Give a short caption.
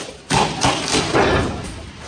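Parts and packaging being handled: a few knocks and taps with some rustling.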